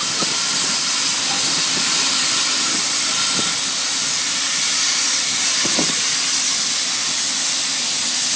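Pipe-lining rig hissing steadily and loudly as pressurised air or steam escapes from it, with a steady low hum of running machinery underneath.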